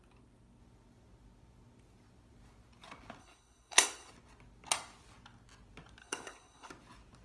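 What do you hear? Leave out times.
A plastic toy playset and its cardboard box being handled on a table: a few sharp clicks and knocks.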